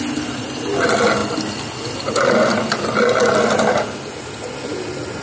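Pneumatic liquid filling machine dispensing liquid from its nozzle into a plastic bottle, the pour swelling louder in a few spells between about one and four seconds in.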